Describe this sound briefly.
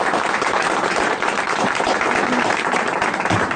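Audience applauding.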